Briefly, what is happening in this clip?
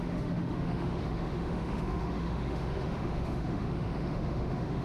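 MAN-chassis Wright Meridian bus heard from the rear of the saloon while under way: a steady engine drone with the high, vacuum-cleaner-like whine of its engine cooling fan ("hoovering") drifting up and down in pitch.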